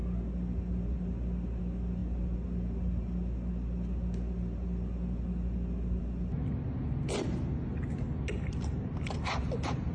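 A young kitten purring steadily as its face is rubbed. After a cut, a run of short sharp wet clicks and smacks from an orangutan's lips working at a mug of tea.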